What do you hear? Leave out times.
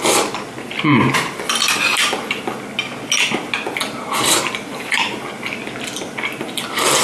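Metal spoon clinking and scraping against a small glass bowl in short, scattered taps, with mouth sounds of soup being slurped and eaten.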